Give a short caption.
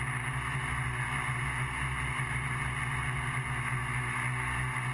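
MikroKopter QuadroKopter XL's electric motors and propellers droning steadily, heard from the camera carried on the craft, over a fluttering low rumble.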